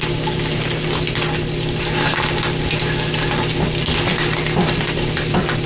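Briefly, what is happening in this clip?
Eggs frying in oil in a pan on a gas burner: a quiet, steady sizzle with scattered little crackles, stirred now and then with a silicone spatula.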